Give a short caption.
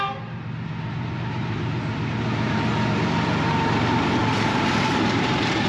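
GE U40 diesel-electric locomotive hauling a freight train.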